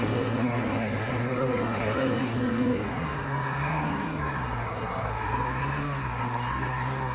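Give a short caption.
Snowmobile engine working hard through deep powder snow, revving up and dropping back again and again, with two long stretches held at high revs.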